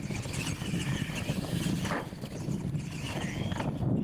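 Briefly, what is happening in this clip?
Radio-controlled monster trucks racing on dirt: the electric drive motors whine, rising and falling in pitch with the throttle, over a low rumble, with a couple of sharp knocks as the trucks hit the ramps.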